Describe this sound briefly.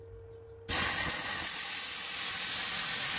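Plasma cutter cutting thin 0.5 mm sheet steel.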